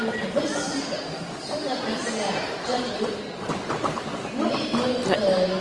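Indistinct background voices in a sports hall, with scattered clacks from quad roller skates on the wooden floor.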